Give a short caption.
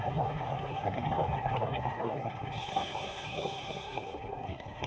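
Underwater recording of scuba divers' exhaled air bubbles.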